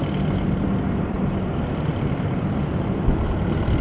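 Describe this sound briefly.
Distant military aircraft engines running on an airfield.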